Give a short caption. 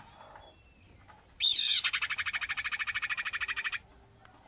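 Female sirpu (common iora) calls played as a bird-trapping lure recording.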